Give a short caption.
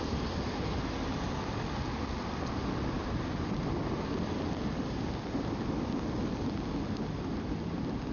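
City traffic on a rain-wet street: a steady hiss of tyres and engines.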